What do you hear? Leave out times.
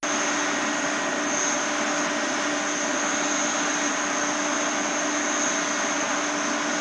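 An airport crash fire truck's engine and fire pump running hard while its turrets spray water: a loud steady roar with a high whine.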